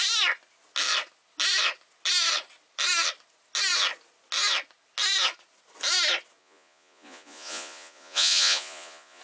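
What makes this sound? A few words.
kitten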